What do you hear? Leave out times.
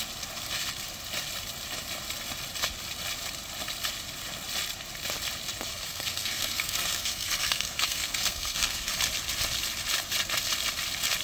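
Plaza floor fountain with many water jets splashing onto paving, a steady hiss of spray.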